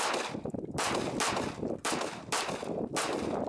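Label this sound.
pistol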